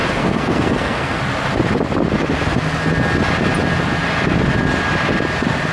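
SPMW 8000 rail crane's engine running steadily while it sets a track panel down onto a flatcar, with irregular low knocks. A thin steady high tone joins about two and a half seconds in.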